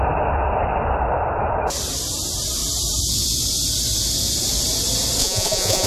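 Steady rushing hiss with no tone in it. About one and a half seconds in it changes abruptly to a thinner, higher hiss, which swells briefly louder near the end.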